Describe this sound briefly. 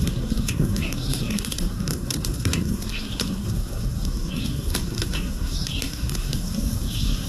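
Wood fire crackling, with dense irregular clicks throughout.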